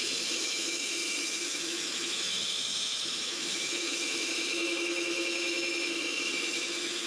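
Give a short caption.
Power tools working carbon steel.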